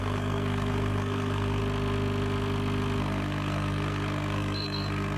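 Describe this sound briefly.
De'Longhi Nescafé Dolce Gusto Jovia capsule coffee machine's pump running as it brews a milk capsule into a glass.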